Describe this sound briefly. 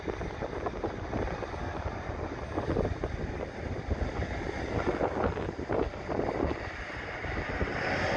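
Wind buffeting the microphone in uneven gusts.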